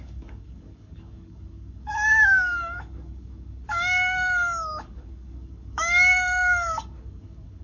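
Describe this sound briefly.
Domestic cat meowing again and again.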